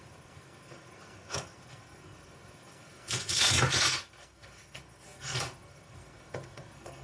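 Small metal hand tools handled on a workbench: a light click, then a clatter of metal on metal lasting about a second, and a second, shorter clatter a moment later.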